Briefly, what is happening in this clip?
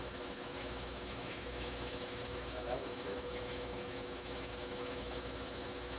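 Wire EDM machine cutting: the spark erosion along the 0.010-inch wire under a water flush makes a steady, high-pitched sizzling hiss over a steady machine hum.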